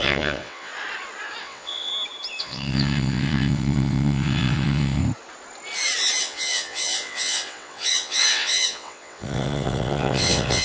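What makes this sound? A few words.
animal growl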